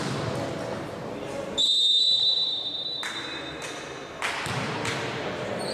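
Referee's whistle blown in one steady, high-pitched blast of about a second and a half, about one and a half seconds in, signalling the serve. Around it are a few thuds of a volleyball bounced on the hardwood court floor.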